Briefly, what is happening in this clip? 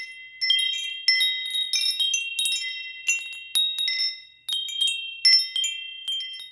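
Wind chimes tinkling: high, clear metallic tones struck at uneven moments, often several at once, each ringing on and fading.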